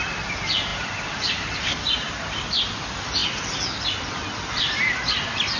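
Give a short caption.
Birds chirping.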